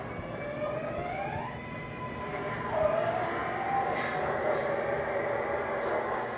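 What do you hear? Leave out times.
MTH R-142A O-gauge model subway train pulling away on its track.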